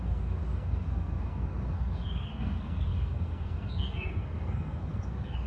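Steady low rumble of wind on the microphone, with short bird chirps three or four times.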